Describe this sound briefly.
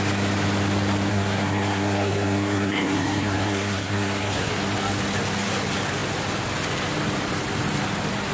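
Road traffic in heavy rain: a steady hiss of rain and tyres on wet asphalt.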